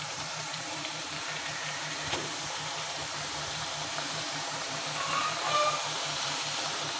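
Pakkavada dough sizzling as it is pressed from a metal idiyappam press into hot oil in a frying pan, with a couple of light clicks.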